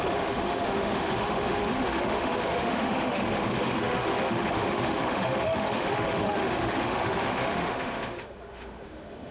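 Vintage charabanc driving past on cobbles, its engine running with a mechanical clatter, mixed with people's voices. The sound drops away suddenly about eight seconds in.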